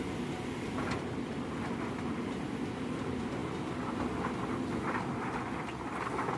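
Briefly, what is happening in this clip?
A heavy vehicle engine running steadily, with some rattling clatter.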